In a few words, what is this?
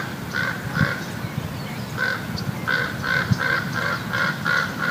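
bird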